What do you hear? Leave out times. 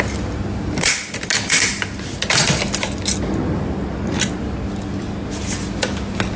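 Keys jangling on a key ring and clicking against a metal letter box as a key is fitted and turned in its cam lock.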